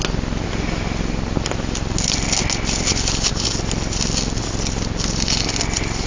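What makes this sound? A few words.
bark tube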